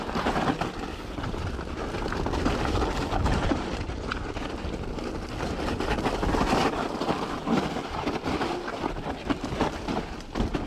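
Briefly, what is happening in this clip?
Mountain bike rolling fast down a rocky trail: tyres crunching over loose rock and gravel, with a steady rattle of small knocks from the bike over the bumps.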